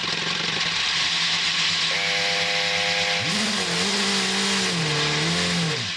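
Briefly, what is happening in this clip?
The Oreca 07 LMP2 car's Gibson V8 heard from inside the cockpit, being restarted after a crash. It catches and runs with a steady hum under a loud hiss.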